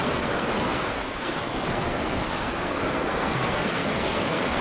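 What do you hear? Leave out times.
Small waves breaking on a sandy shore and washing up the beach.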